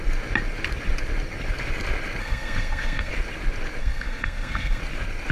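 Fat-bike tyres rolling over a packed-snow trail, a steady low rumble with a few sharp clicks and knocks from the bike over bumps.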